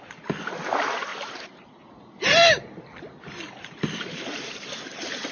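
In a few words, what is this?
kayaker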